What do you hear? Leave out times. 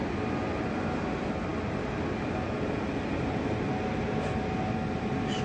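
Steady running noise of a train at a station platform, a dense even rumble with a hum of several steady tones from its machinery.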